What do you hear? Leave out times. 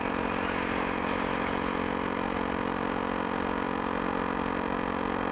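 Electric motor and propeller of an Aerodrome RC Fokker model biplane running at a steady pitch under power for the take-off run and climb.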